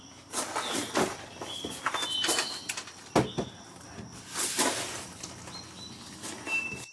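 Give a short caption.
Wooden knocks and scraping as a painted wooden side table is turned over and worked on by hand, with small birds chirping in between.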